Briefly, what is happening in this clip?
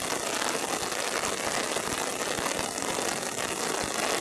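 Steady rain falling, an even hiss with no break or change.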